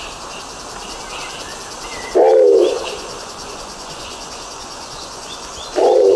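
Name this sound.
pigeon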